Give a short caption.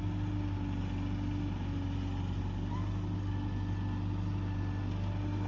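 Case 770EX backhoe loader's diesel engine running steadily under hydraulic load as the arm digs and swings, its pitch wavering with the load. A few faint sharp knocks come through.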